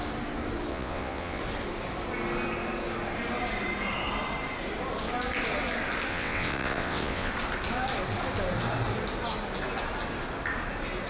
Taipei EXPO Park, Taipei - Walking through the bazaar
Walking through the bazaar, Various shops voices, Binaural recordings, Zoom H4n+ Soundman OKM II
Taipei City, Taiwan, 8 February 2014, 15:43